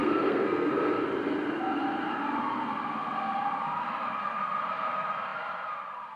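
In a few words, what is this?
drone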